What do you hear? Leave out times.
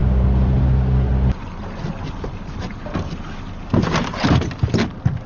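Boat's outboard motor running under load.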